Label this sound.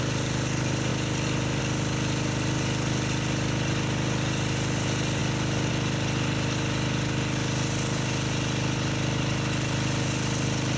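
pressure washer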